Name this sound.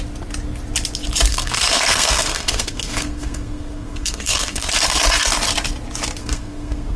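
card pack wrapper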